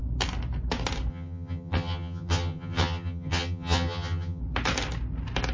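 Small plastic game figures clattering onto a wooden tabletop, an irregular run of short clicks and rattles in quick clusters.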